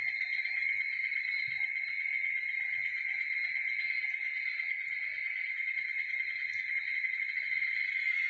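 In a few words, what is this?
insects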